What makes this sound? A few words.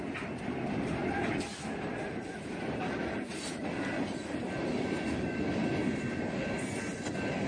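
freight train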